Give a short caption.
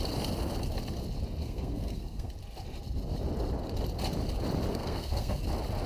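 Wind buffeting the microphone while a Mondraker Dune RR enduro mountain bike runs fast down a dirt trail, its tyres crunching over dry leaves, with a few brief knocks and rattles from the bike over bumps.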